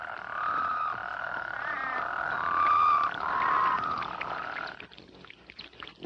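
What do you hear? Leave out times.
Eerie soundtrack tones.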